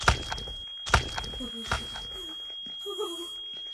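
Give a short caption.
A steady high-pitched ringing tone fades in after a moment of silence.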